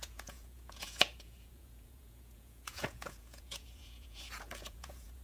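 Pages of a hardcover picture book being turned by hand: soft paper rustling with a sharp flick about half a second in and another about two and a half seconds in, over a steady low hum.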